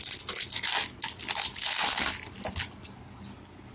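A Yu-Gi-Oh booster pack's foil wrapper crinkling and tearing as it is opened. The crackling is dense for about two seconds, then a few last crackles, and it stops about three seconds in.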